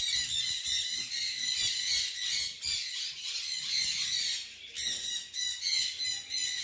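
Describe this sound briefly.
A flock of caged parrots and parakeets screeching and chattering loudly without pause, with wings flapping now and then.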